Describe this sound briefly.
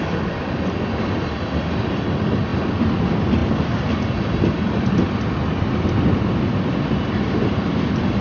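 Freight train cars (covered hoppers and tank cars) rolling past at close range: a steady rumble of steel wheels on rail.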